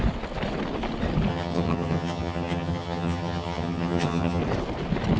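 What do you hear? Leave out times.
Mountain bike riding fast down dirt singletrack: wind buffeting the microphone, with the knobbly tyres rolling over gravel and the bike rattling over bumps in many short irregular knocks.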